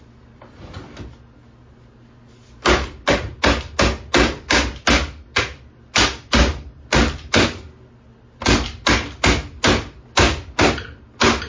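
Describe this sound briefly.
Hammer blows on a boombox's casing.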